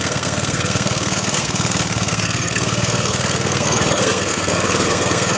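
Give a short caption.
1985/86 Briggs & Stratton 3.5 hp single-cylinder lawn mower engine running smoothly.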